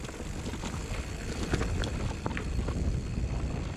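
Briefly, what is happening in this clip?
Mountain bike riding down a dirt trail: tyres rolling over dirt and leaves, with many short rattling clicks from the bike over bumps.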